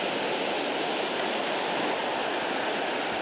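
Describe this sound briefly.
Surf on a beach: a steady rush of waves breaking and washing up the shore.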